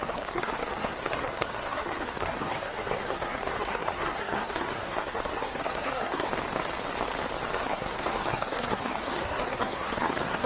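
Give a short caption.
Steady rain falling in a dense, even patter of drops with no letup.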